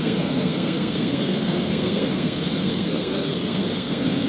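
Airbus H145 police helicopter running on the ground with its rotors turning, its twin turboshaft engines giving a steady high whine over a dense, even rotor noise.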